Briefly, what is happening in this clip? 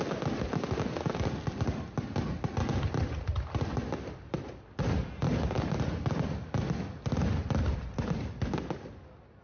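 Daylight fireworks.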